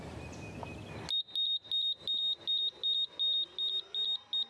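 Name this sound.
gate opener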